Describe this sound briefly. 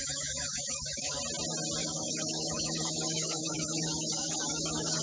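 Five-axis CNC router spindle running at high speed while a long end mill cuts EPS foam: a steady high-pitched whine over a low hum.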